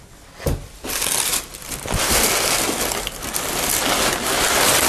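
Tissue paper crinkling and rustling as it is pushed aside and pulled up out of a cardboard box, starting about a second in after a soft knock.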